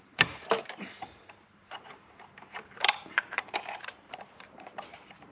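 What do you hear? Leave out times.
Ratchet and spark plug socket clicking and clinking as spark plugs are tightened into the cylinder head. The clicks come irregularly.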